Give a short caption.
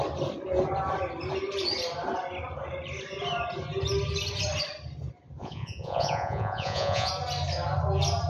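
A flock of house sparrows chirping busily and almost without pause, with two brief lulls.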